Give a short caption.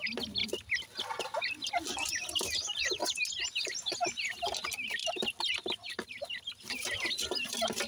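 Francolin hen and chicks clucking and peeping while feeding, with bursts of high calls that come and go, over a steady run of small sharp taps of beaks and feet pecking and scratching in soil and pebbles.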